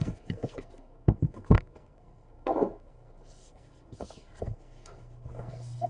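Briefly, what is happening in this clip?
Cardboard trading-card box being opened and unpacked by hand: paper rustling, with scattered scrapes, taps and knocks of cardboard.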